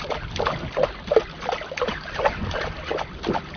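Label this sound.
boat hull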